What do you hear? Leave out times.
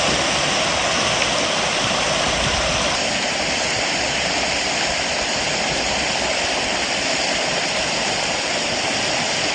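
Steady rushing of a flowing stream, its tone shifting abruptly a few times.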